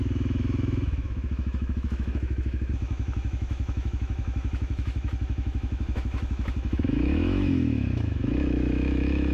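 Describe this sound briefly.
Motorcycle engine running under way on an off-road trail, its pitch rising and falling several times as the rider opens and closes the throttle.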